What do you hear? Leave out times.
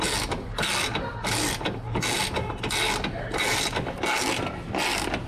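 Hand ratchet on a long socket extension, swung back and forth to tighten a bolt.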